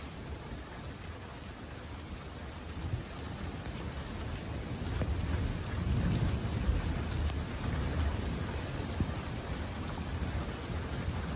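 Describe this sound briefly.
Heavy rain pouring down, a dense steady hiss.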